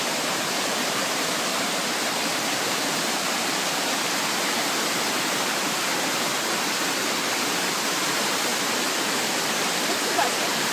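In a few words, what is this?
creek rapids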